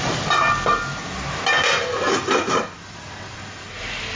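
Prawns sizzling in butter in a nonstick kadai. About five metal clinks and clanks ring out in the first three seconds as a steel lid is handled over the pan. The sizzle drops for a moment about three seconds in, then comes back up.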